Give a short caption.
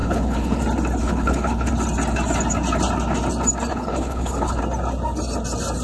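Diesel engine of a Komatsu D31PX crawler dozer running steadily, with many short clanks and rattles over the engine drone.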